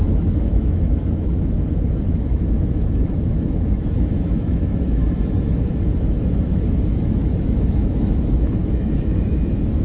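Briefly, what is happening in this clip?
Steady, deep cabin noise of a jet airliner on final approach, with engines and rushing air heard from inside at the window seat. It stays unchanged throughout.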